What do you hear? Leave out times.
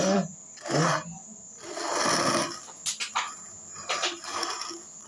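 Close-up eating sounds.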